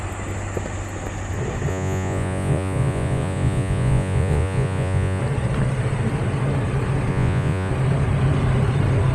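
Single-car diesel railcar running, its engine hum stepping up about one and a half seconds in and growing slowly louder.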